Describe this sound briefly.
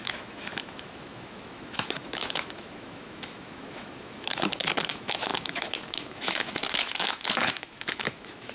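Plastic blind-bag packet crinkling and crackling as it is handled and opened by hand, over a steady hiss.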